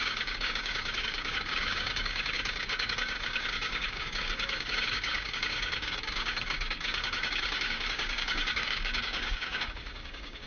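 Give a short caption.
Lift-hill chain of a GCI wooden roller coaster clattering and rattling steadily as it hauls the train up the lift hill.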